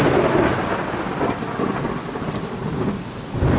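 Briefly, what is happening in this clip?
Thunderstorm: steady rain with rolling thunder. It starts after a brief silence.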